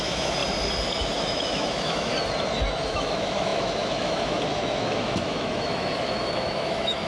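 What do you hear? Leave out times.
Steady running noise of radio-controlled model trucks over the hum of a busy exhibition hall.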